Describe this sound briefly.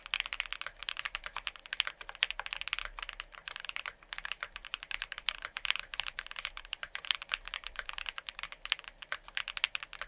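Fast continuous typing on a Wuque Studio Freya Ultra custom mechanical keyboard, with factory-lubed Cupid linear switches, GMK Tenshi keycaps and a spring-and-gasket mounted plate.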